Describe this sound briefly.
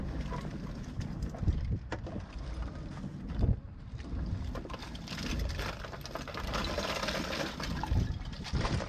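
A fishing boat's engine running steadily beneath the clatter of shells, starfish and mantis shrimp being raked and sorted by hand on the deck.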